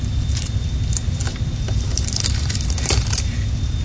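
Hands kneading bead-filled slime mixed with shaving cream: scattered crackles and small wet pops as it is folded and pressed, over a steady low hum.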